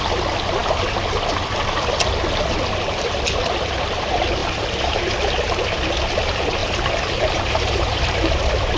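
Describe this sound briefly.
Water of a small, shallow stream running steadily, a continuous rush, with a few faint clicks. The rush grows a little louder.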